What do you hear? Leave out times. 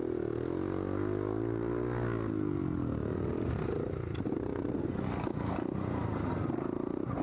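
Enduro dirt bike engines revving up and down as the bikes pick their way over rocks and up a steep dirt trail.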